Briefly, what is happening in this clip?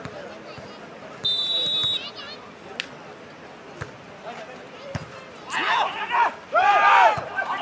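Players and spectators shouting and cheering during an outdoor volleyball rally, with sharp slaps of hands hitting the ball.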